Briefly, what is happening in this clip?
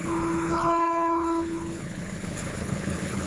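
Diesel locomotive of a bulk-cement freight train approaching under full power, its engine growing steadily louder.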